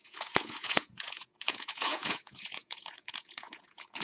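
Foil wrapper of a hockey card pack being torn open and crinkled by hand: a run of crackling, tearing bursts with short gaps.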